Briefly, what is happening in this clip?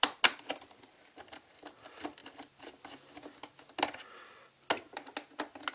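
Plastic parts of a Xiaomi Mijia robot vacuum being handled during disassembly: irregular clicks, taps and rattles of the plastic sensor cover and shell.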